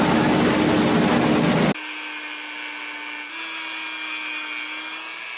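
A loud, even rushing noise with a steady hum cuts off suddenly about one and a half seconds in. Small corded electric clippers then run with a steady motor whine, their pitch shifting slightly about halfway through.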